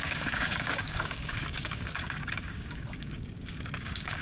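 Shallow water sloshing and dripping as someone wades and gropes in it, with a run of small splashes and clicks in the first two seconds or so that thin out later.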